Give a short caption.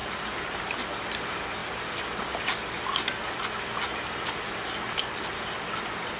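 Eating sounds: chewing a mouthful of cold ramen noodles and bean sprouts, with small scattered clicks of chopsticks against a ceramic bowl.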